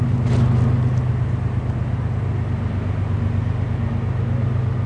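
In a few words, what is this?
motor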